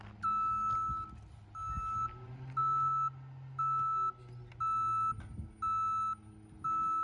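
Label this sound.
garbage truck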